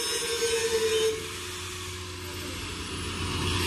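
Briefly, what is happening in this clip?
Angle grinder working stainless steel pipe.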